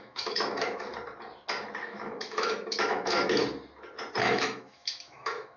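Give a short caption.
Pipe wrench and metal tap fittings clicking, scraping and clanking as the new nut on a sink mixer tap is worked tight: a long run of quick small knocks and rattles.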